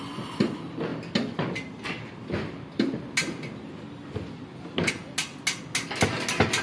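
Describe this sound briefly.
Construction-site hammering.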